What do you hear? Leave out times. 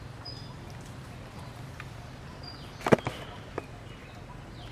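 Outdoor background with a few sharp clicks.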